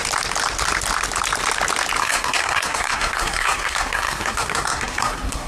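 A small audience applauding, the dense clapping dying away about half a second before the end.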